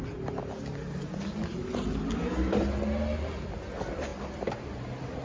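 A motor vehicle's engine climbing in pitch over a couple of seconds as it accelerates, over a low rumble, with scattered clicks and rustles.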